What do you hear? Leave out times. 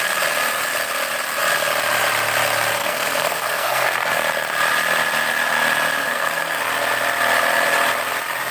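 Electric jigsaw running continuously while cutting through a thick wooden plank, a steady high motor whine with the blade's rasp; the pitch wavers briefly a couple of times as the load on the blade changes.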